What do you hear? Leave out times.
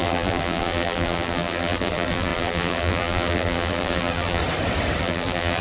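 Heavy Pacific storm surf, 25- to 30-foot waves, crashing and churning over a rocky shore.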